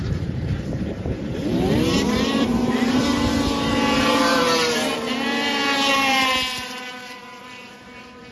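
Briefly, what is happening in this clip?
Two racing snowmobiles accelerate hard past on the ice at full throttle.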